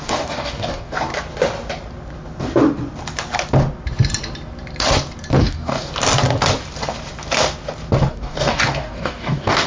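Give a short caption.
Plastic shrink-wrap crinkling and tearing off small cardboard trading-card boxes as they are unwrapped and handled, with irregular crackles and a few louder knocks of boxes set on the table.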